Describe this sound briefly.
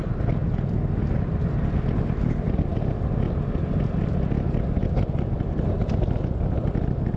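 Steady rushing noise of riding a bicycle on a sidewalk beside road traffic.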